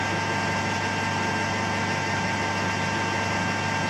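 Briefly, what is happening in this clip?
Small metal lathe running steadily with a motor whine while turning a small pin down to size.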